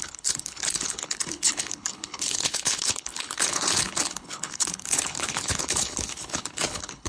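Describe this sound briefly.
A foil Yu-Gi-Oh booster-pack wrapper crinkling and being torn open by hand.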